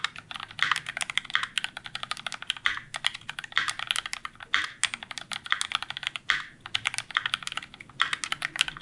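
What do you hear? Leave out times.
Fast, continuous typing on a QXP custom mechanical keyboard with a brass plate, lubed C³ Tangerine linear switches with Cherry top housings, GMK Bento keycaps and no sound dampening. Dense key strikes, some louder than the rest.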